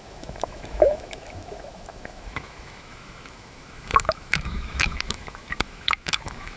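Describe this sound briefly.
Water heard through an underwater camera: muffled gurgling and bubbling, with a few louder surges of water.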